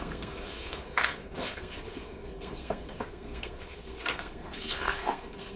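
A paper sheet being handled and propped on a small wooden easel: scattered rustles and light knocks and taps.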